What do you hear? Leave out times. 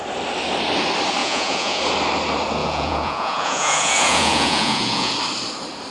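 A motor vehicle passing close by.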